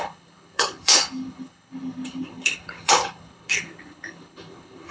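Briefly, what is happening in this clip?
Eggs being cracked into a plastic blender beaker: a series of sharp taps and knocks of shell and handled items, about eight in all.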